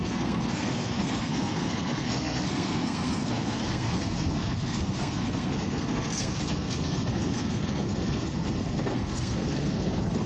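Tornado winds at close range: a loud, steady rush of wind buffeting the microphone, heaviest in the low range.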